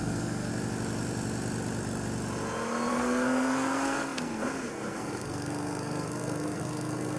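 Motorcycle engine running, its note rising as it revs up about two and a half to three and a half seconds in, then settling back to a steady run.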